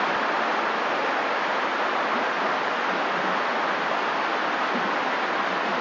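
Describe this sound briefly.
Steady light rain falling on the woods, an even rushing hiss that holds one level throughout, with a few faint crackles from the campfire.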